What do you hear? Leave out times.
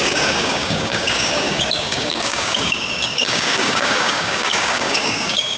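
Badminton rally.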